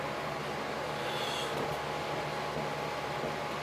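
Steady room hum and hiss, like an air conditioner running, with a faint click just before halfway.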